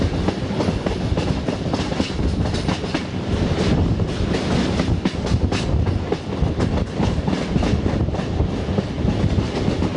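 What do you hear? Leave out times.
Passenger carriage of a diesel-hauled regional train running at speed, heard at a carriage window: a steady rushing rumble with the wheels clattering irregularly over the rail joints.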